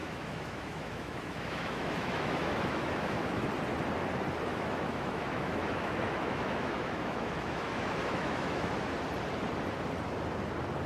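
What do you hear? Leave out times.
Ocean surf: a steady wash of small waves running over shallow water and sand, swelling louder several times as each wave comes in and ebbing between them.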